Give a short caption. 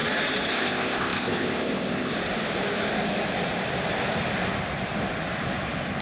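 Air France Boeing 777's GE90 turbofan engines growling as the jet passes low on final approach.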